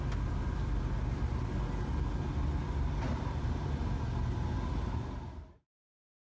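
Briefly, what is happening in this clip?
Car engine idling steadily.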